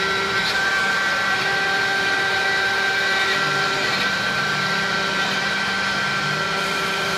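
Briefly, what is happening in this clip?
CNC vertical milling machine cutting into a metal block with a small end mill: a steady machining hum with several held whining tones from the spindle.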